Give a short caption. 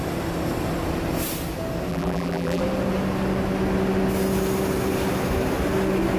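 R62 subway train at the platform.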